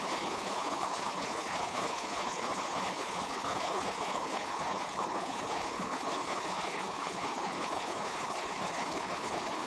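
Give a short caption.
Small waterfall pouring down a narrow rock chute close by: a steady, unbroken rush of falling and splashing water.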